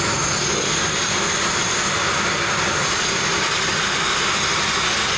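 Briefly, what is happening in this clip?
Sandblasting nozzle running continuously, a loud steady hiss with a high whistle through it, as abrasive strips two-pack epoxy paint off a steel narrowboat rudder.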